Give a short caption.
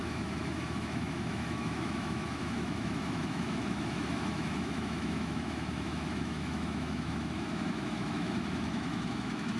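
Diesel engine of heavy road-construction machinery running steadily.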